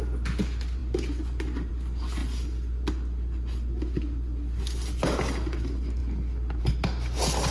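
Scattered light clicks and knocks of kitchen utensils being handled at the stove while seasoning broth, with one sharper knock about five seconds in and a brief rustle near the end, over a steady low hum.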